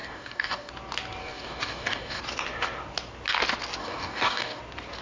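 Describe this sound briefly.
A small sheet of paper being handled and folded around a drill bit by hand: irregular crinkling rustles and small clicks, a few louder ones scattered through.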